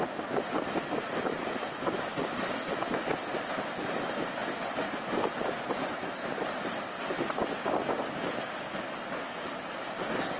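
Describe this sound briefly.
Whitewater churning in a stopper wave on a man-made course: a steady, loud rush of foaming water with constant crackling spray.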